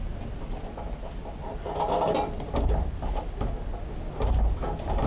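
Metal clunks and scrapes as a steel rotary mower blade is offered up and fitted onto the blade spindle, with a cluster of knocks around two seconds in and a heavy thump about four seconds in. A steady low rumble of wind on the microphone runs underneath.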